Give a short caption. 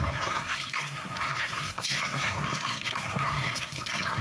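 Sea kayak paddling on calm water: the paddle blades dip and splash irregularly with each stroke, with water trickling and dripping in between.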